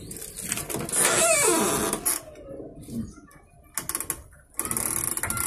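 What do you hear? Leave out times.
Hand screen printing.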